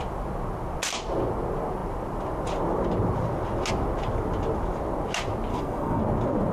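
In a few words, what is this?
air rifle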